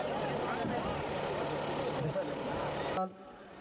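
A large outdoor crowd of men shouting and calling over one another, many voices overlapping, cut off abruptly about three seconds in.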